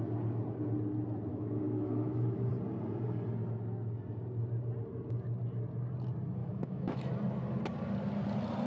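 Street stock race cars running laps on a dirt oval, their engines making a steady drone together, with a few sharp clicks about six and a half to seven and a half seconds in.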